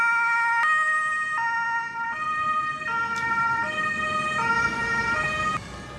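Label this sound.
siren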